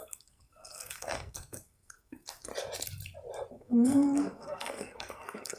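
Close-up chewing of a mouthful of shawarma: soft wet smacking and squishing mouth sounds. About four seconds in comes a short hum of the voice, the loudest sound.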